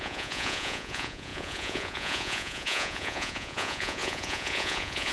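Tissue-paper wrapping crinkling and rustling as it is pulled open by hand, with many small crackles and one sharp crack about three seconds in.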